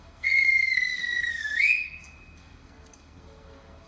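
Railway conductor's whistle blown once, one shrill blast of nearly two seconds that sags slightly in pitch and lifts at the end, the departure signal given from the train's door.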